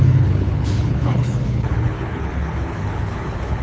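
Street ambience recorded on location: a steady low traffic rumble with voices in the background.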